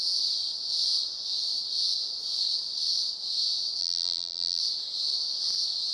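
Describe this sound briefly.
Chorus of many cicadas calling together: a loud, steady, high-pitched drone whose loudness wavers slightly.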